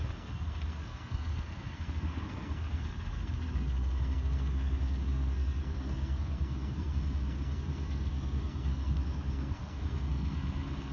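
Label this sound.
car engine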